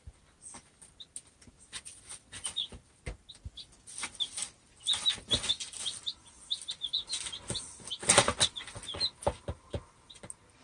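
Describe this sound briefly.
Baby chicks pecking and scratching in pine wood shavings: runs of quick sharp pecking taps and several louder rustling bursts as they shuffle through the bedding, with short soft peeps now and then.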